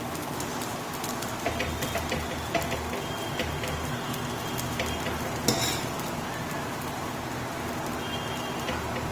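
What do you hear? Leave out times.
Dosa sizzling steadily on a hot iron tawa while a steel spoon spreads minced mutton over it.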